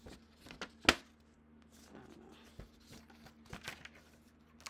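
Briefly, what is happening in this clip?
Stiff laminated card stock sheet handled by hand: scattered sharp clicks and taps.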